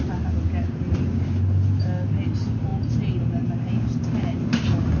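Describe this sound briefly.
Inside a moving bus.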